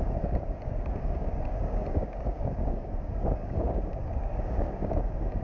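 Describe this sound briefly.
Continuous heavy wind buffeting on the microphone of a motorcycle riding strapped to a flatbed tow truck at highway speed, over the low rumble of the truck and its tyres on the road.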